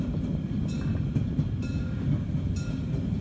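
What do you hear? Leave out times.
Narrow-gauge steam train heard from inside a vintage carriage while running: a steady low rumble and rattle, with repeated clicks of the wheels over the rail joints.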